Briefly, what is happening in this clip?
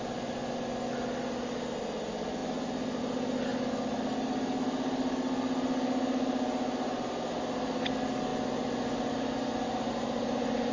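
Pallet conveyor assembly line running: a steady machine hum from its drive motors that swells and eases slowly, with a couple of faint ticks.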